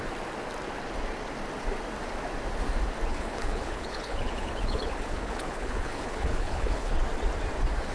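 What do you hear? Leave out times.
Steady rushing of a shallow hill-country river running over stones.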